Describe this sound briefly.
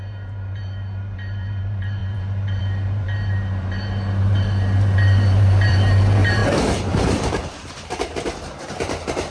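MBTA commuter train approaching and passing.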